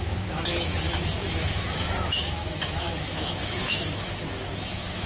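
Char koay teow noodles stir-frying in a wok, sizzling steadily while a metal spatula scrapes and turns them. The spatula strikes the wok in several sharp clinks, the loudest about two seconds in.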